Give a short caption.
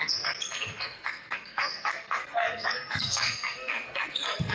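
Basketball game play on a gym hardwood floor: repeated sharp knocks of the ball dribbling and footfalls.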